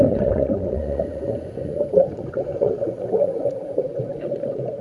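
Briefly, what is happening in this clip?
Scuba breathing through a regulator heard underwater through a camera's waterproof housing.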